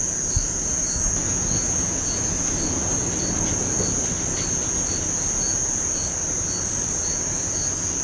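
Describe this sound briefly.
Crickets.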